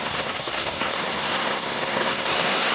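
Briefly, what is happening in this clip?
Steady engine and machinery hum for the first part.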